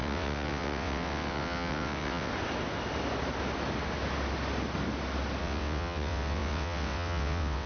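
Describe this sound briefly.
Surf washing on the shore under a low, steady engine drone from a train on the seaside line.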